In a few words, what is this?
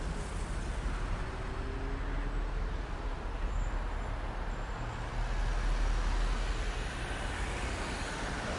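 road traffic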